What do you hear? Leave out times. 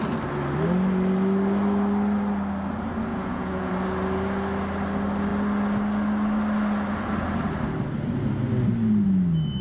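McLaren 720S twin-turbo 4.0-litre V8 running.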